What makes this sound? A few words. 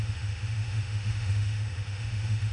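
motorcycle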